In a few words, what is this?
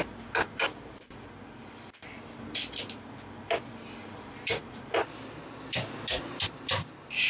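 magnetic balls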